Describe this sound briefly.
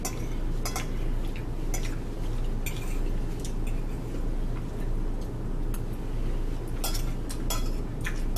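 Metal forks clinking and scraping against ceramic dinner plates in scattered, irregular clicks, over a steady low hum.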